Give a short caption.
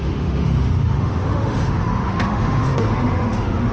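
Knocks and clanks from the doors, panels and a folding stainless-steel table of a food truck being opened and set up.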